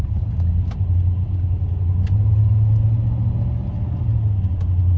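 Low, steady rumble of a car's engine and road noise heard from inside the cabin while driving, growing louder over the first couple of seconds as the vehicle picks up speed.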